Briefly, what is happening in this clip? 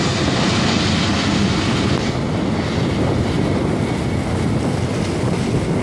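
Airbus A318 airliner's jet engines at takeoff power through the takeoff roll and climb-out: a loud, steady rush of engine noise.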